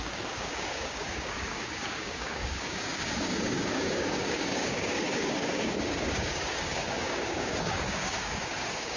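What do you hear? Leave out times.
Small waves washing and foaming over shoreline rocks in shallow water.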